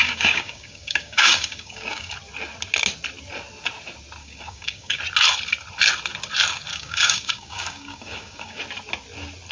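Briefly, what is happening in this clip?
Close-up eating sounds: a person chewing and biting into crisp fried food.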